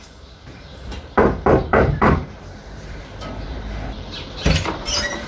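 Four quick knocks on a panelled wooden door, followed near the end by a brief, quieter clatter.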